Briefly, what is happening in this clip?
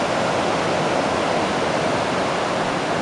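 River water pouring over a weir in full flow: a loud, steady rush of white water.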